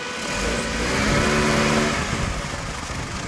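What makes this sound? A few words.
car engine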